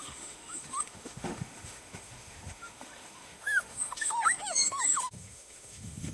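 A litter of puppies whining and yipping in short, high, rising-and-falling calls, thickest about three and a half to four and a half seconds in.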